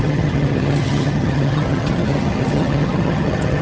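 Inside the cab of an Iveco articulated lorry on the move: the diesel engine's steady low drone with tyre and road noise.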